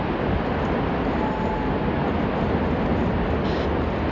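Glacier calving: a steady rumbling noise as ice collapses off the glacier front into the water and churns up spray.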